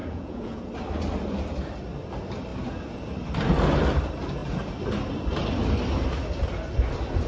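Low rumble and clatter of passengers walking and wheeling luggage through an airport jet bridge, with a louder surge of noise about three and a half seconds in.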